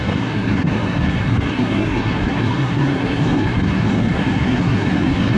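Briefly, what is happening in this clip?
Passenger coaches of a Finnish express train rolling past as it pulls out of the station: a steady rumble of wheels on rail with repeated clatter as the wheels cross rail joints.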